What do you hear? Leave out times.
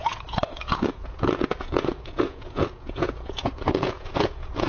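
Hard clear ice cubes being bitten and chewed close to the microphone.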